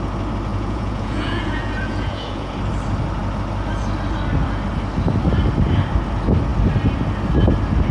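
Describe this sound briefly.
Class 43 HST power car's MTU diesel engine idling at the platform, a steady low hum.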